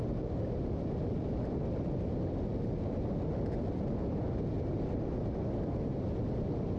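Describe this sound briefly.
Steady, heavy wind buffeting on the motorcycle camera's microphone at road speed, with the motorcycle's engine and tyre noise faint underneath.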